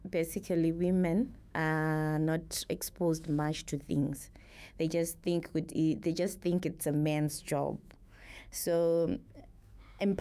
Radio Wezhira, Masvingo, Zimbabwe - Radio Wezhira sistaz...
Here, they talk about their experiences as women journalists in and for their local community and how they generally see the situation of women in their society…
The entire recordings are archived at:
October 2012